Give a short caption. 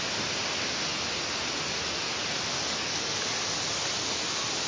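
Steady rush of running water, an even hiss that neither rises nor falls.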